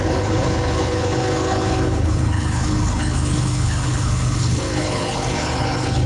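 Locomotive air horn sounding a multi-tone chord: one blast ending a little over one and a half seconds in and another starting about four and a half seconds in, over the steady low rumble of the train.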